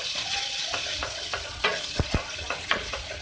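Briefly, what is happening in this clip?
Ginger-garlic paste sizzling in hot oil in a metal frying pan, stirred with a wooden spatula that scrapes and knocks against the pan many times.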